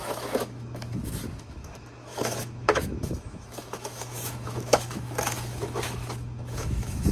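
A knife slitting the packing tape on a cardboard box, then the cardboard flaps being pulled open, in a string of short scrapes, rips and rustles. A faint steady low hum runs underneath.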